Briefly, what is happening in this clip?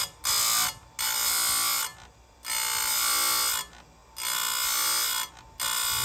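Electric chain grinder's abrasive wheel grinding the steel cutter teeth of a chainsaw chain, with a loud, high screech at each contact.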